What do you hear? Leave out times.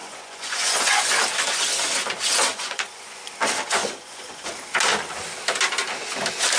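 Hands working wiring at a plastic-sheet-lined shed ceiling: irregular rustling and clicking.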